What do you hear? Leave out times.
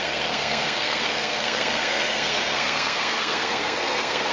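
Light propeller aircraft in flight, heard from inside the cabin: a steady engine drone with a low hum under a constant hiss of rushing air.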